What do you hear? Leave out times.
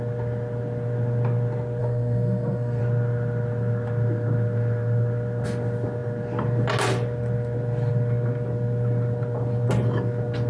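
Light clicks and taps of a hand tool and a small wooden workpiece handled on a wooden workbench, over a steady low hum.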